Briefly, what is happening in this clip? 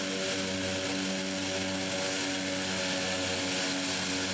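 Self-propelled hay mower's 500 hp John Deere diesel engine running at a steady speed while its three Case IH RD163 disc mowers spin and cut, a steady engine hum under a loud hiss.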